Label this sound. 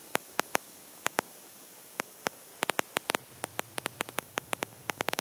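clicking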